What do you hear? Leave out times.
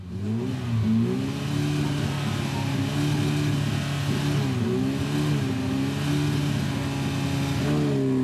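Peugeot hatchback race car's engine revving hard through the gears, its pitch climbing and falling with each shift and lift off the throttle.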